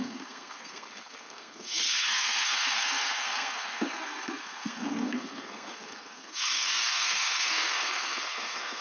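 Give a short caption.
Pancake batter poured from a ladle into a hot six-well pancake pan, sizzling sharply each time it hits the metal.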